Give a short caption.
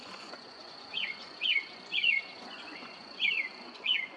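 Birds calling.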